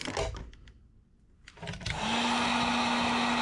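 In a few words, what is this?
heat gun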